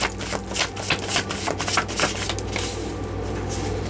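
A deck of tarot cards being shuffled by hand: a quick run of soft card flicks and slaps that thins out about three seconds in.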